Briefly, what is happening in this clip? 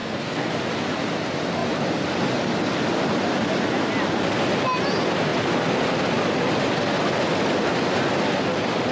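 Surf breaking and washing around in shallow water.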